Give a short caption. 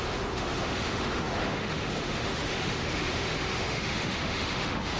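Gasoline go-kart engine heard from the driver's seat, running hard around a lap, its pitch rising and falling through the straights and corners, under a heavy rush of wind and road noise.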